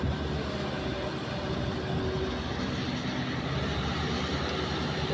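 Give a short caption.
Kobelco hydraulic excavator's diesel engine running steadily while it digs.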